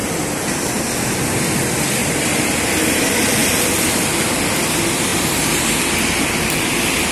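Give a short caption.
Steady outdoor background hiss with no distinct events.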